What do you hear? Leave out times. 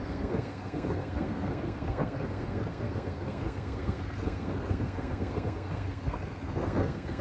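Passenger train running at speed, heard from an open carriage window: a steady rush of wind buffeting the microphone over the train's running noise, with a continual rattle of small clicks from the wheels and coaches.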